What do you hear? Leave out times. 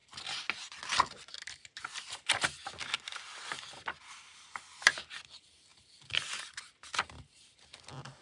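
Sheets of printed paper and card stock being handled and shuffled: irregular rustling, sliding and light tapping in short bursts with brief pauses between.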